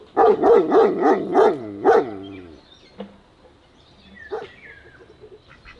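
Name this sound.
goose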